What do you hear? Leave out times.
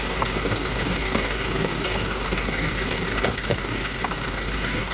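Toyota Dyna 130 HT truck's diesel engine idling steadily, heard from inside the cab, with small plastic knocks as the dashboard cover panel is handled.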